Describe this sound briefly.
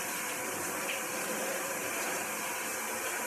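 Water spraying steadily from a handheld shower head as a dog is rinsed in a shower.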